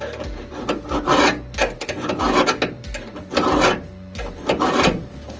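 Steel scriber scratching a cut line onto a piece of steel angle held against the car's floor metal, in repeated scraping strokes about twice a second.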